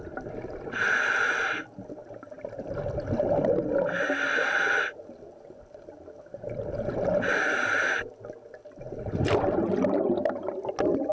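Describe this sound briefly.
Scuba diver breathing through the regulator of a full-face dive mask.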